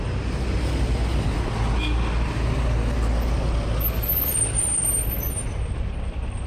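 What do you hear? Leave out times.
Street traffic: a large vehicle's engine rumbling past.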